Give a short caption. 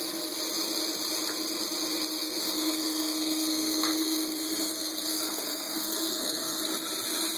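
Small electric motor driving a model conveyor belt.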